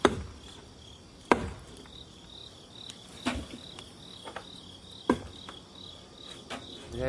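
Crickets chirping steadily, starting after a brief silence, with several sharp cracks and knocks from a small fire of burning joss paper in a metal grill tray being stirred with a stick; the loudest come about a second and one and a half seconds in.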